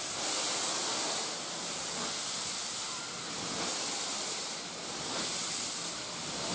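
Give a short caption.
Steam locomotive 46521, an LMS Ivatt Class 2MT 2-6-0, standing at a platform and hissing steam loudly and steadily.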